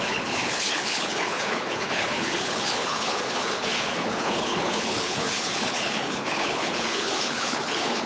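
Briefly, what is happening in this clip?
A train rolling past at close range: steel wheels clicking over rail joints under a steady, loud rumble of railcars.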